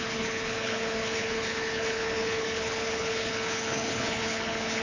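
Hydraulic cardboard baler's power unit running: a steady mechanical hum with a constant whine over a hiss.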